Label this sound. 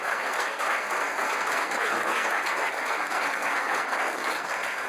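audience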